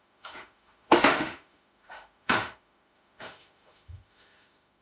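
Wooden stepladder being moved and set down: a series of short knocks and bumps, the loudest about a second in.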